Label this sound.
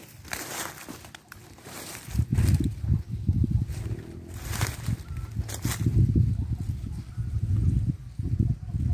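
rustling vegetation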